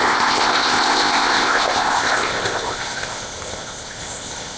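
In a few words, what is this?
splashing water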